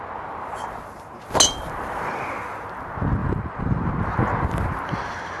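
A golf driver striking a teed ball: one sharp metallic crack with a short ringing ping, a little under one and a half seconds in.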